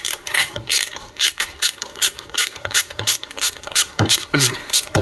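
Hand ratchet wrench with a 7mm socket, its pawl clicking rapidly in uneven runs as it is turned back and forth.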